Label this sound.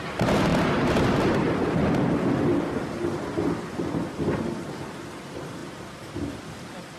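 thunderstorm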